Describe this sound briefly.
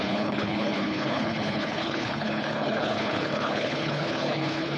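Super stock pulling tractor's turbocharged diesel engine running flat out under load as it drags the sled.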